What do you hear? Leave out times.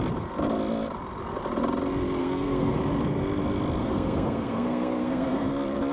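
Kawasaki KDX220 two-stroke single-cylinder dirt bike engine running under way, its pitch rising and falling with the throttle.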